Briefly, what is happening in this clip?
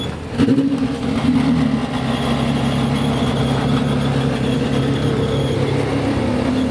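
Porsche Carrera GT's V10 engine running at low revs as the car pulls away slowly. The note stays steady.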